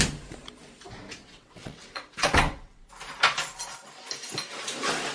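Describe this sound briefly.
A door and a large cardboard delivery box being handled: a string of knocks and thumps.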